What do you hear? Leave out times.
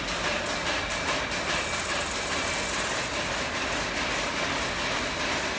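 Single-wire chain link fence machine running, a steady loud mechanical clatter of rapid clicks with a faint whine.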